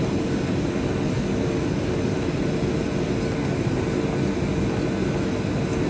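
Cabin noise of a Boeing 737-800 on final approach: the steady roar of its CFM56 turbofan engines and rushing airflow heard from inside the cabin, with a steady droning tone running through it.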